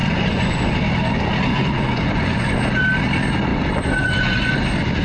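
Fishing boat's engine running loud and steady, with the drone of its low hum unchanging while the scoop net of fish is hauled aboard. Two short high squeaks come through about three and four seconds in, the second one longer.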